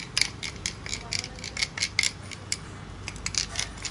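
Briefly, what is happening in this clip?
Hand-twisted pepper mill grinding peppercorns.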